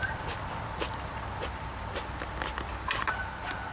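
Two sharp clinks a fraction of a second apart, about three seconds in, as small glasses are set down on a table; the second leaves a brief ring. Scattered soft ticks and faint outdoor background surround them.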